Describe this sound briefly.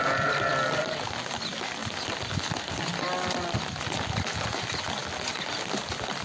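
Sheep bleating.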